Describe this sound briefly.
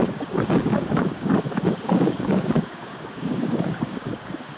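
Wind buffeting the microphone in gusts, with brief lulls between them.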